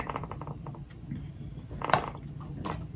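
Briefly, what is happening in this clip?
Close-up eating sounds: wet chewing and smacking of crab meat in sauce, with sharp clicks and crunches from the crab shells.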